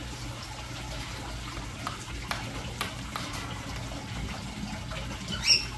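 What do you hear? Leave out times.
Indoor rock fountain trickling steadily, with small splashes and flicks as an Alexandrine parakeet bathes in the falling water.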